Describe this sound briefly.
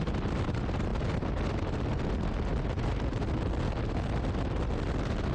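Caterham 7 Supersport at track speed, heard from its open cockpit: heavy, steady wind buffeting on the microphone, with the engine and road noise beneath it.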